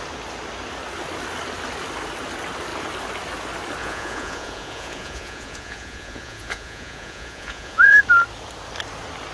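Steady rush of a fast-flowing, rocky woodland river. About seven and a half seconds in, a loud, short two-note whistle cuts across it, the first note sliding up and the second short and level.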